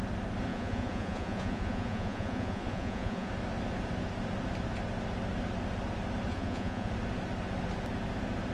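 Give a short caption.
Steady, low mechanical drone, like running machinery.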